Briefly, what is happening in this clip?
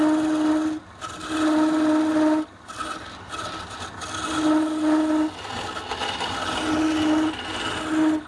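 Hand chisel cutting into red wood spinning on a lathe.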